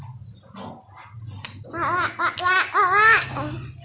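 A young child giggling and babbling: a quick run of short rising-and-falling syllables in the second half, over a steady low hum.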